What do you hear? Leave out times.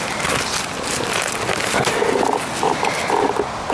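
Dry forest leaf litter and twigs crackling and snapping in sharp clicks, as a porcini is handled among them.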